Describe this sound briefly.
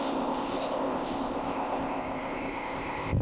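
Rhaetian Railway ABe 8/12 electric railcar heard from inside the cabin while running.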